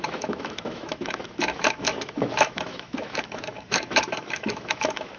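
Rapid, irregular clicks and knocks of handling noise from a handheld camcorder being jostled and swung around in a small tiled room.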